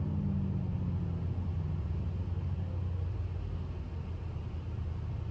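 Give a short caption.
Inside a 2010 New Flyer DE40LFA hybrid bus under way: the Cummins ISL diesel engine and Allison EP40 hybrid drive run with a deep steady drone, while whines glide up and down in pitch as the bus speeds up and slows.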